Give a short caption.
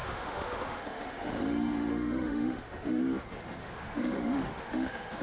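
Enduro motorcycle engine revving hard as the bike is ridden, its pitch rising and falling over and over as the throttle is opened and closed through the gears.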